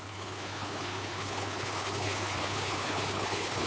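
A steady rushing noise that slowly grows louder, over a low hum.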